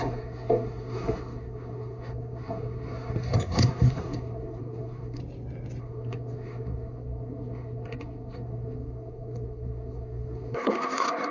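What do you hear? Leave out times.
Handling noise of belongings being unpacked onto a desk: rustling with a few sharp knocks and clacks as things are set down.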